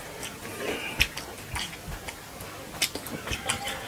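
Eating by hand: chewing, and fingers mixing rice and curry on plates, heard as scattered small irregular clicks.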